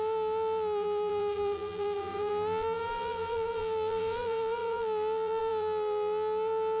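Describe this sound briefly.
Radio-controlled aircraft's motor and propellers buzzing steadily, heard up close from the onboard camera during a fast low pass.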